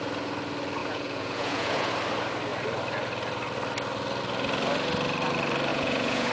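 A small wooden fishing boat's engine running steadily at a low, even drone over the wash of the beach.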